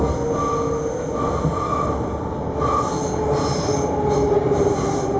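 Passenger train running along the track, heard from inside the carriage: a steady rolling rumble of the wheels with thin high whines from the wheels on the rails that come and go.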